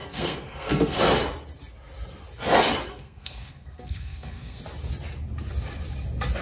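Three rubbing strokes along a carved ash axe handle, the loudest about three seconds in, then quiet handling.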